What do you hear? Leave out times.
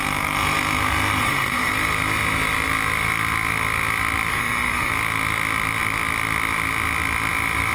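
Briggs & Stratton Raptor engine of a dirt-oval racing kart running hard, heard onboard. Its pitch sags and climbs again a couple of times as the kart goes through the turns.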